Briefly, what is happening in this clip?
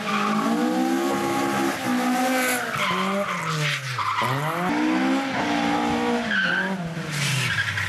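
An AE86 Trueno's naturally aspirated 20-valve 4A-GE four-cylinder revving hard and dropping back, over and over, as the car drifts, with tyres squealing on the damp road.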